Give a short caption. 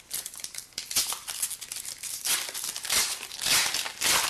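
Foil wrapper of an Upper Deck hockey card pack torn open and crumpled by hand.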